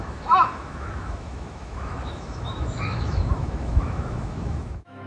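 A crow cawing, a short series of evenly spaced caws with the last one about half a second in; then faint outdoor ambience with a few faint bird chirps and a low rumble, cut off abruptly about five seconds in.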